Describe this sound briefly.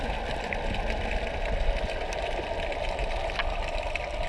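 Underwater sound picked up by a camera below the surface: a steady muffled hum with a machine-like drone. A few sharp clicks break through it.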